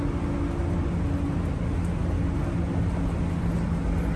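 School bus engine cruising at freeway speed through a straight-pipe exhaust, heard from inside the cab: a loud, steady drone over road and wind noise.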